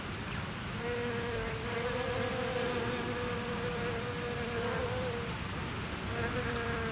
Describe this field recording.
another windy day at abandoned farms